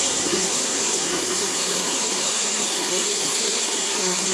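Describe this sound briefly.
Riccar 100 upright vacuum cleaner running steadily with a high whine as it is pushed back and forth over hardwood floor and a rug.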